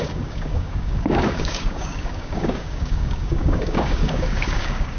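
Wind buffeting the microphone on a small boat at sea: a steady low rumble, with a few brief faint sounds now and then.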